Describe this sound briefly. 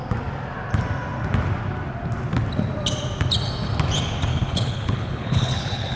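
Sounds of an indoor ball game: a ball bouncing and shoes squeaking on a hard court, with short sharp knocks and voices in the background.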